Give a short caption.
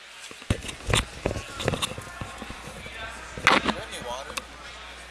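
Indistinct shouting voices in a gymnasium during a wrestling bout.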